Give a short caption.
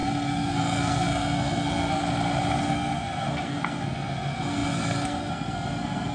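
Kubota compact excavator's diesel engine running steadily under load as it digs, with the hydraulics working and a few sharp knocks.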